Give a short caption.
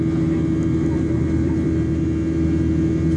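Boeing 737 CFM56 turbofan engines droning steadily during the climb, heard inside the cabin, with a steady hum tone over the rushing noise.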